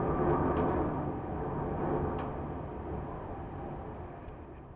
Midnight windstorm in Longyearbyen, Svalbard - Longyearbyen, Svalbard
Windstorm over Longyearbyen, Svalbard